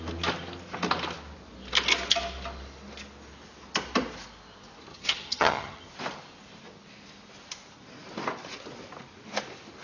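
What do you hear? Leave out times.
Irregular plastic clicks and knocks as a car's radiator fan shroud is unlatched and worked loose by hand.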